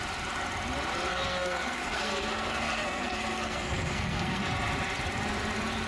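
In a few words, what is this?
sheep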